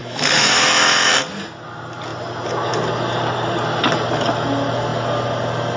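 Highlead two-needle industrial lockstitch sewing machine stitching fabric: a loud burst of fast sewing about half a second in, then running on more quietly, with a single click near the middle. The machine has just been serviced and is sewing normally.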